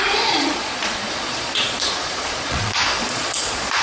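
Steady hiss of rain falling on an open tiled terrace, broken by about half a dozen irregular sharp taps.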